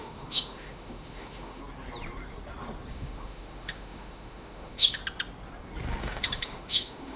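Eurasian tree sparrows chirping: short, sharp chirps scattered through, with a quick run of several a little past the middle.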